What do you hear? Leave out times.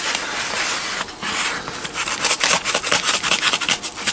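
Utility-knife blade sawing through a stiff felt-covered engine-bay cover panel.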